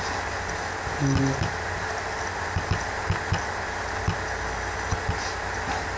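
Computer mouse clicking: about ten sharp, irregularly spaced clicks, several in quick pairs, as ports are selected and links dragged in the software, over a steady low hum.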